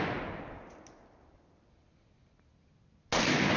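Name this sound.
rifle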